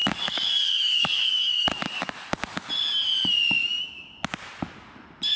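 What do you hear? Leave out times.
Pyro Predator 325-shot Saturn missile battery firing volley after volley of whistling missiles.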